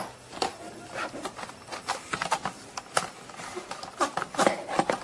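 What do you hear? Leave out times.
Plastic shell and top cover of an ILIFE B5 Max robot vacuum being handled and fitted back together.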